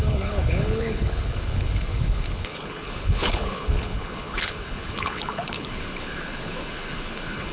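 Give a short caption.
Spinning reel being cranked to retrieve a lure.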